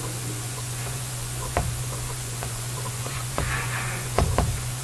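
Steady low electrical hum with a few sharp computer mouse clicks: one, then another, then two in quick succession near the end.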